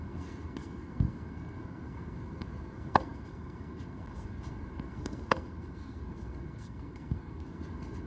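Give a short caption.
Tennis ball struck by a racket in a rally of one-handed backhand strokes.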